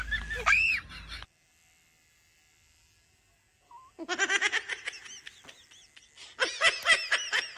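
People laughing in quick repeated bursts. The laughter cuts off about one and a half seconds in, there are a couple of seconds of near silence, and then laughing starts again about four seconds in and runs on.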